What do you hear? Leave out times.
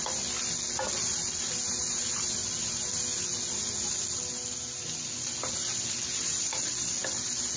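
Vegetables sizzling in a hot nonstick wok as a wooden spatula stirs and tosses them.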